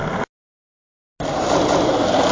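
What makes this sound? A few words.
skateboard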